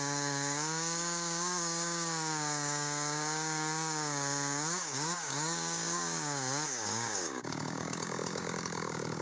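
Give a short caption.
Two-stroke Husqvarna chainsaw cutting into the trunk of a large oak, the engine running under load at a fairly steady pitch.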